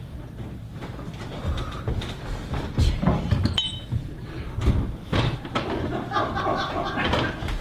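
Scattered knocks, footfalls and a brief clink of a stage prop as a performer moves about a set and handles things, growing busier in the second half.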